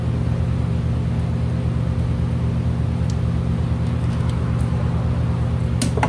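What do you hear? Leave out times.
Steady low mechanical hum at an even level.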